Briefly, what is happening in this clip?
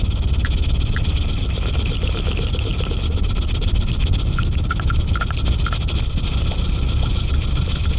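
Close-miked ASMR 'helicopter' trigger.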